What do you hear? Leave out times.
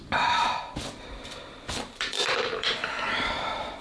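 Kitchen handling sounds.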